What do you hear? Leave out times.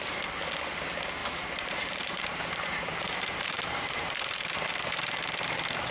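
Electric wheelchair driving along a hard corridor floor.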